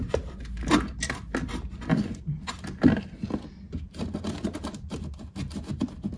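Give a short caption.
The small cleaning tool supplied by Roidmi scraping and clicking against plastic as it clears debris out of a hard-to-reach part of a Roidmi Eva robot vacuum's self-cleaning station. The scrapes are irregular.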